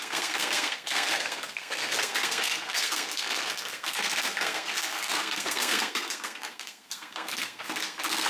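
Plastic bags and packets rustling and crinkling, with light taps and knocks, as they are handled and packed into a basket.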